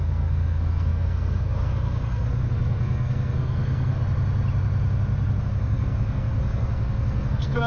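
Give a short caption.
Semi truck's diesel engine running with a steady low drone, heard inside the cab along with road noise as the truck drives on the highway.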